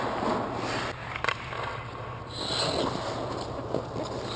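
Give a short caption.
Goaltender's skates and leg pads scraping and sliding on ice during crease drills, with several sharp knocks of pads or stick.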